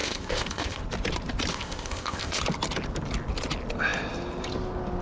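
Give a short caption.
A freshly landed flounder being handled on the deck of a plastic kayak.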